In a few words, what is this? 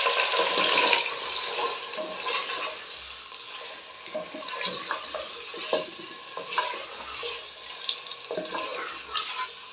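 frying food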